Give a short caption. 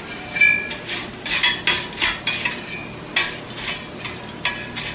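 A utensil clinking and scraping against a strainer and bowl in irregular sharp knocks, some with a short metallic ring, as fried minced garlic is worked in the strainer to drain off its oil.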